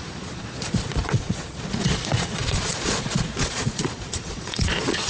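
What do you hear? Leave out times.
Toy poodle puppies shuffling about in a blanket-lined cardboard box: irregular soft scratches, rustles and taps of paws and bodies on fleece and cardboard, with one louder rustle late on.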